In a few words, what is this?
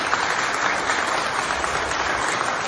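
applause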